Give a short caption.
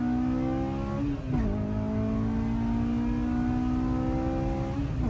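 Honda four-cylinder car engine accelerating hard through the gears.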